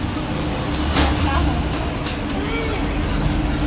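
Street traffic: a vehicle engine running nearby with a steady hum and low rumble, a brief hiss about a second in, and faint voices.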